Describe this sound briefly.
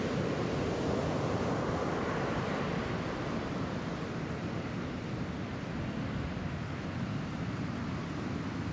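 Ocean surf.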